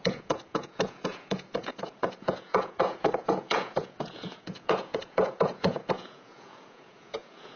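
Pestle pounding lumps of animal fat in a mortar, beating it together with olive oil into oar grease: quick knocks, about three to four a second, which stop about five and a half seconds in.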